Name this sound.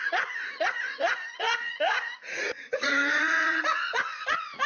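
laughter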